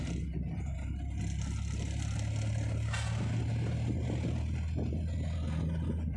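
Tata Magic Express pickup's engine and road noise heard from inside the cab while driving at about 60 km/h, a steady low drone. A single short knock about three seconds in.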